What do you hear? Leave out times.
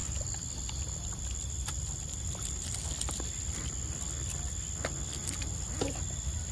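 Outdoor background: a steady high-pitched whine over a low rumble.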